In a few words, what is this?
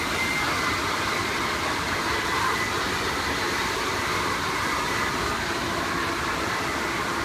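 vacuum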